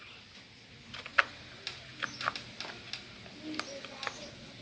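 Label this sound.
plastic parts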